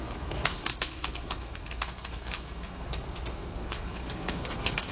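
Handheld firework going off in the hand: a steady hiss broken by irregular sharp cracks and pops, several a second.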